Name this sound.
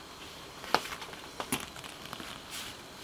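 plastic balls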